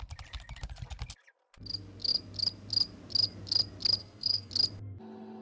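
Rapid typing on a laptop keyboard, a quick run of key clicks. After a short break comes a steady low hum with nine high, evenly spaced chirps over it, about two or three a second, which stop shortly before the end.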